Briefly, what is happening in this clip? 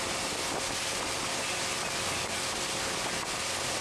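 Motorboat running steadily under way at speed: engine drone mixed with rushing water and wind buffeting the microphone.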